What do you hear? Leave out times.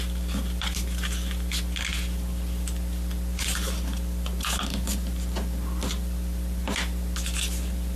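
Sheet of paper being folded and creased by hand: scattered short crinkles, taps and rubs as fingers press and smooth the layers flat. Under them is a faint steady low hum.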